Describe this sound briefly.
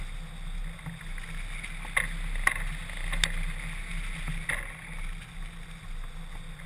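Airflow rushing over a camera mounted on a hang glider in flight.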